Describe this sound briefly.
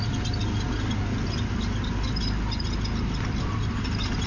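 Small gasoline engine of a Disneyland Autopia ride car running steadily while being driven, with a constant low hum and a busy rattle of small ticks over it.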